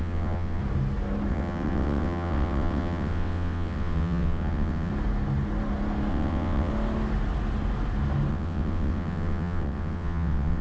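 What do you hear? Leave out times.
Loud exhaust of a Dodge Charger 392's 6.4-litre HEMI V8, heard from inside the cabin while cruising: a steady low drone over road rumble.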